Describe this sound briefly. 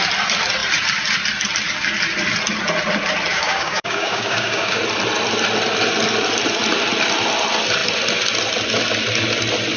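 N-scale model train running on the layout: the steady mechanical whirr of a Minitrix class 18.6 steam locomotive without a sound module and the rattle of wheels on the rails, growing slowly fainter.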